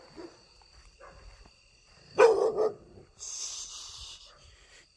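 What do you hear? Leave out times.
Night insects chirring in steady high tones throughout.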